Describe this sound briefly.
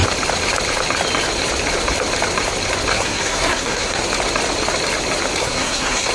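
Dry plant fibres crackling and rustling in the hands as they are stripped and twisted into cordage: a faint run of many small, sharp clicks and snaps.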